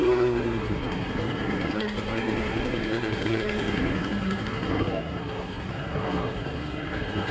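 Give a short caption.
Junak Furious 50's 50 cc single-cylinder two-stroke engine, a copy of the Minarelli AM6, running under way. The revs hold steady for stretches and rise and fall with throttle and gear changes.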